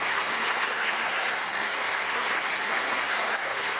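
Audience applauding, a steady dense clapping that holds at one level throughout.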